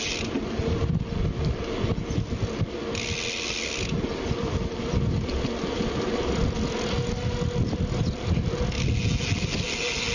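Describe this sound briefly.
Wind rushing over the microphone during a ride, with hiss that comes and goes in gusts over a steady low rumble and hum of the moving vehicle.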